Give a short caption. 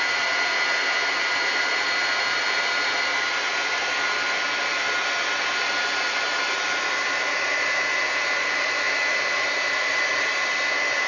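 Craft heat embossing gun blowing steadily, a continuous fan rush with a steady high whine, as it melts gold embossing powder on a stamped card.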